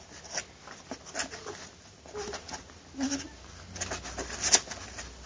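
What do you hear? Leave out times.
Ten-day-old Labrador puppies nursing: soft wet suckling clicks, smacks and shuffling throughout.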